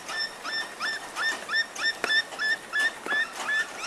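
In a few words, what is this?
animal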